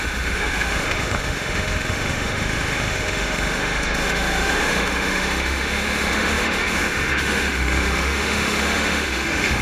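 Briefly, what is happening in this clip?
Go-kart engine revving up and down as it laps the track, pitch rising and falling again and again.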